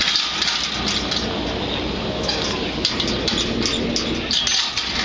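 Footsteps crunching on gravel, with irregular light metallic clinking mixed in.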